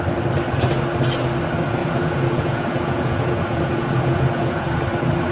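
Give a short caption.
Steady hum of a kitchen fan or appliance.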